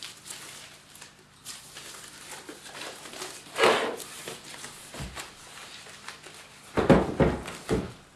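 Plastic packaging wrap rustling and crinkling as it is pulled off a soundbar, with a loud rustle about three and a half seconds in. A louder cluster of rustles and low knocks comes about six and a half to seven and a half seconds in as the wrapped bar is handled on the table.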